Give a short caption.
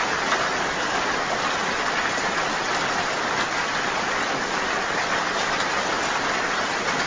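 Steady rain falling: an even, unbroken hiss with fine drop ticks through it.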